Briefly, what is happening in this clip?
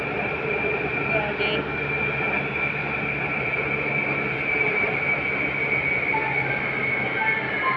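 Taipei Metro Circular Line train running at speed, heard from inside the car: a steady high electric motor whine over wheel and track rumble.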